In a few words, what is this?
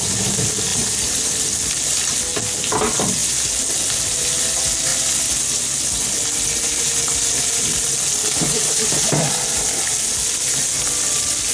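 frying food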